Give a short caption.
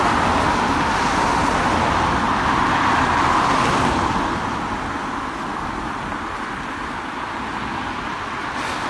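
Road traffic on a street, cars passing one after another in a steady stream.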